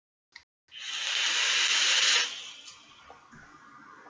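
A long, hissing draw of about a second and a half on a Vandy Vape Bonza rebuildable dripping atomizer, built with 26-gauge wire and cotton, taken just after a faint click. It is followed by a quieter, breathy exhale of the vapour.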